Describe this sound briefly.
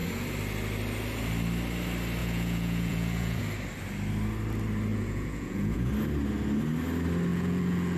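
VW 1.9-litre PD turbodiesel four-cylinder (BEW), heard from inside the cab, running at raised revs around 2,600 rpm. The revs are held steady for stretches and rise and fall a few times. The engine has a freshly replaced camshaft and sounds pretty healthy.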